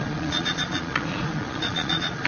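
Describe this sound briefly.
Jones & Shipman Model 1400 surface grinder running with flood coolant: a steady low spindle hum under a gritty, splashy hiss that comes and goes many times as the table carries the steel discs back and forth under the grinding wheel on a light cleanup cut.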